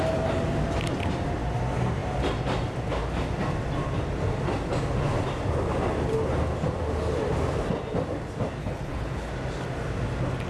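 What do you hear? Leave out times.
Running noise inside a Keikyu New 1000 series train car driven by a Toyo IGBT-VVVF inverter.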